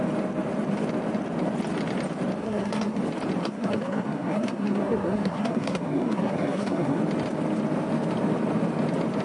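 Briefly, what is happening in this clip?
Cabin noise inside a Scania coach cruising on a highway: a steady drone of engine and road noise, with scattered rattles and clicks from the interior and a faint whine that slowly shifts in pitch.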